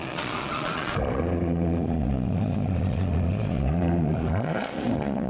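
Chevrolet Corvette C7 Stingray's 6.2-litre V8 starting up through its quad-tip exhaust, catching just over half a second in, then idling with one quick blip of the throttle about four and a half seconds in.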